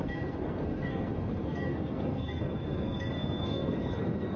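Amtrak California bilevel passenger cars rolling past with a steady low rumble, and thin high-pitched wheel squeals that come and go, one held for over a second in the middle.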